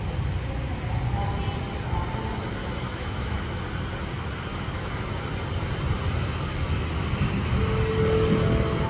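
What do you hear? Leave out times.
Kiha 183 diesel railcar train rolling slowly toward the platform.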